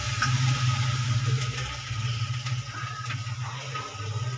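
Onion-and-tomato masala sizzling in oil in a kadhai, a steady frying hiss with a few light clicks of a ladle stirring against the pan, growing a little quieter toward the end.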